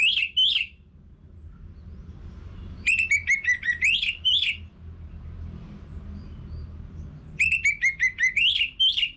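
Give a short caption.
Orange-headed thrush singing.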